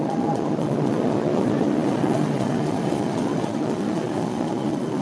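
Diesel locomotive, taken for a Class 50, running with a steady low engine hum under a broad rumble that swells a little about two seconds in and then eases. A faint high tone fades out in the first half-second.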